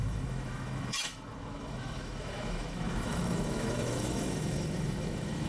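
Steady low rumble like a running engine or traffic, with one short, sharp, loud knock about a second in.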